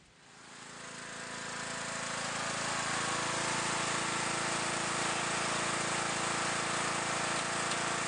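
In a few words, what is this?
lawn tractor engine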